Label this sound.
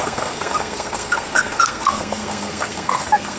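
puppy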